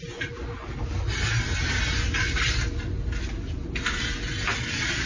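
Utility blade slicing excess double-sided tape along the edge of an aluminium closet-door track: a dry scraping in two long strokes, with a small click near the end of the second.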